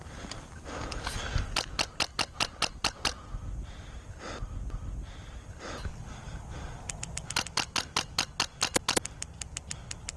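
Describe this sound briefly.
Airsoft rifle firing quick strings of sharp shots.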